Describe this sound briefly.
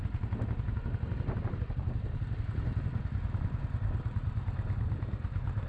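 Royal Enfield Bullet's single-cylinder engine running steadily as the motorcycle is ridden along a rough gravel mountain road.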